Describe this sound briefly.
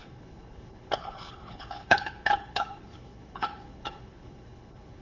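A metal spoon scraping and knocking inside an open tin can, scooping drained tuna out.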